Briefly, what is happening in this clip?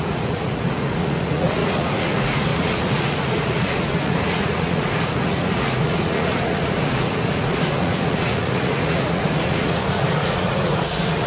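CNC laser cutter cutting 1 mm mild steel sheet: a steady hiss of assist gas and machine noise, with a steady hum beneath.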